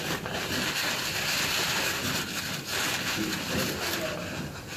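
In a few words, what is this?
paper towel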